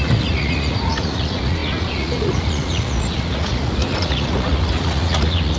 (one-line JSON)
{"title": "Großer Tiergarten, Straße des 17. Juni, Berlin - Berlin. Tiergarten – Am Neuen See", "date": "2012-04-26 11:30:00", "description": "Standort: Bootssteg. Blick Richtung Nordwest.\nKurzbeschreibung: Café-Gäste, Vogelgezwitscher, Reinigung von Booten und Steg, Ausflügler.\nField Recording für die Publikation von Gerhard Paul, Ralph Schock (Hg.) (2013): Sound des Jahrhunderts. Geräusche, Töne, Stimmen - 1889 bis heute (Buch, DVD). Bonn: Bundeszentrale für politische Bildung. ISBN: 978-3-8389-7096-7", "latitude": "52.51", "longitude": "13.34", "timezone": "Europe/Berlin"}